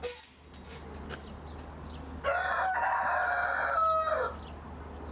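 A rooster crowing once, a single cock-a-doodle-doo held for about two seconds starting about two seconds in, its last note dropping at the end. Faint clicks come before it, over a steady low hum.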